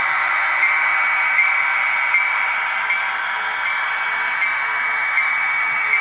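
HO-scale Bachmann DD40AX model diesel locomotive running on its track with a steady whirring noise, a slight regular beat about every three-quarters of a second.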